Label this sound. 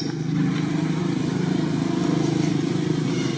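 engine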